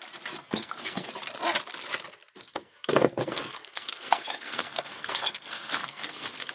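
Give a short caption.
Plastic packaging bag crinkling and rustling as a new wheel hub bearing assembly is unwrapped from it, in spells broken by short pauses.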